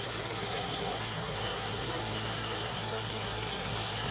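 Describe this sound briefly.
Massey Ferguson 240 tractor's three-cylinder diesel engine running steadily as it works through a flooded field, getting gradually louder as it comes closer.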